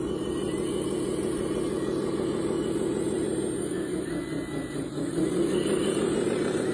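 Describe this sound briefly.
Motor of a radio-controlled hydraulic wheel loader running steadily as it works soil.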